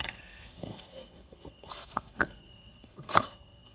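A pug chewing and smacking its mouth: a string of short, wet clicks and crunches, the loudest about three and a half seconds in.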